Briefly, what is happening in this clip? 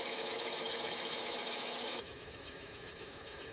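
Milling machine spindle driving a 17/32 in twist drill into a cast vise body, drilling the tap-size hole for a 5/8-11 thread: a steady spindle whine under a scratchy cutting noise with rapid chip ticks.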